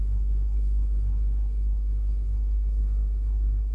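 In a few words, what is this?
electrical hum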